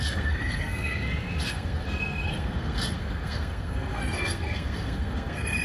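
Container freight train wagons rolling past with a steady low rumble. The wheels give short high-pitched squeals several times, with a few sharp clicks.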